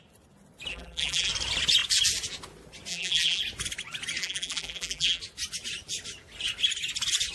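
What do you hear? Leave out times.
Budgerigar warbling.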